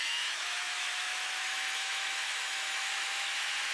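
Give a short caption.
Car driving at speed, heard from inside the cabin: a steady high engine whine over road and wind noise.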